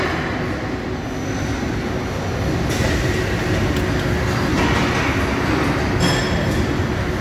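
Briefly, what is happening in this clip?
LNS Quick Load Servo III bar feeder cycling beside the CNC lathe.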